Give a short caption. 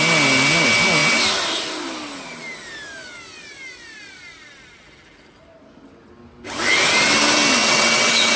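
Handheld air blower running steadily with a high whine, blowing dust out of a PC power supply's cooling fan.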